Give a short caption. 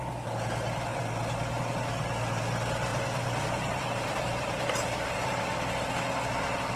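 Deutz-Fahr Agrotron 6165 tractor's diesel engine running steadily under load while pulling a reversible plough and furrow press through the soil.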